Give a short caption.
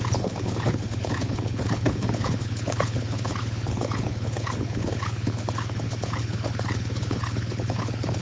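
Hooves of several horses cantering on a paved road, a quick, even clip-clop rhythm, over a steady low hum.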